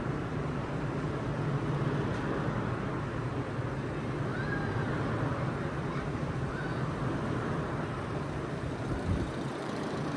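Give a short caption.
Steady hum and rumble inside a 1930s R1/R9 subway car standing at a platform, with faint voices in the background.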